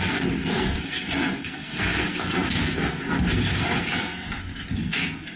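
Footsteps and scuffs on the shelter floor, irregular, about one or two steps a second.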